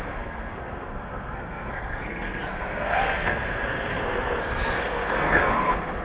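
Corally Kagama RC truggy's brushless motor (Hobbywing MAX6, 1650 kV, on 6S) whining as the car speeds up and slows, its pitch rising and falling in short glides about three seconds in and again near the end. A low steady rumble runs underneath.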